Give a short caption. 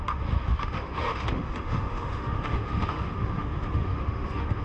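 Steady low rumble of a boat's engine running, with wind buffeting the microphone and scattered knocks and clicks from handling gear on the deck.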